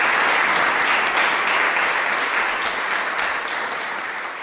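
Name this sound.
applause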